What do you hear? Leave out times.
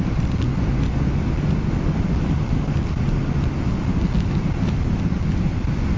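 Steady low hum of a car heard from inside its cabin in stop-and-go traffic: engine and road noise with a constant low drone.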